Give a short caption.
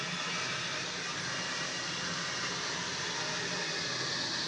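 Water rushing steadily through a Delaney flushometer valve into the toilet, a continuous even hiss. The valve is stuck in a constant flush with its newly replaced diaphragm.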